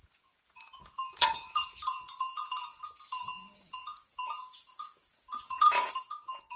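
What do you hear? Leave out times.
Metal bell on a goat's neck clinking and ringing irregularly as the goats dip their heads into a metal feed bowl to eat.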